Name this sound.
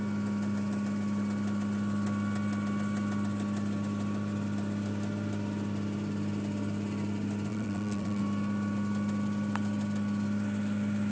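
tractor engine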